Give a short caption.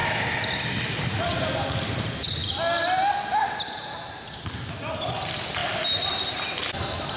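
Indoor basketball game on a hardwood court: the ball bouncing, sneakers squeaking, and players calling out to each other, with scattered sharp knocks throughout.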